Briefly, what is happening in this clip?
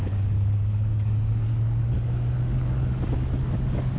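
Nissan Skyline R32's engine from outside the car.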